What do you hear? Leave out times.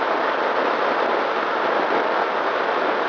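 Steady rush of wind over the onboard camera of a Nano Talon FPV plane in flight, with a faint steady hum from its electric propeller motor.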